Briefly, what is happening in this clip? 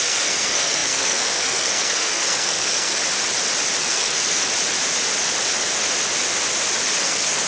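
Steady rushing wind noise on the microphone of a camera riding on a moving bicycle.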